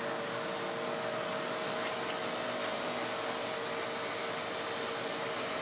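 Steady mechanical hum and fan-like hiss from a drinks vending machine's cooling unit, with a few faint ticks.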